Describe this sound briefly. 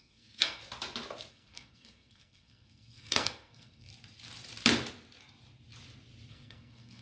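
Cardboard packaging on a reel of kite string being torn and crumpled by hand.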